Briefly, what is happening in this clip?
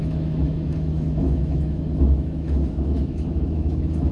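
Hamburg U-Bahn DT5 train running between stations, heard from inside the car.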